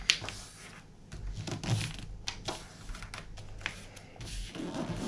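A sheet of paper being folded and creased by hand against a tabletop: faint rustling, scraping and soft ticks as fingers slide along and press the fold.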